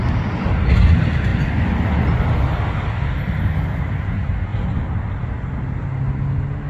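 Steady low rumble of a distant CN diesel freight train approaching, mixed with road traffic noise. There is a brief surge about half a second in, and a low engine hum grows clearer near the end.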